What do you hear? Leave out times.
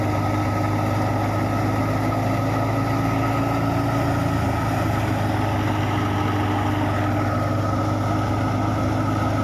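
Stationary wheat thresher running at steady speed, driven by a Massey Ferguson 260 tractor: a continuous drone of the tractor engine, the spinning threshing drum and the blower.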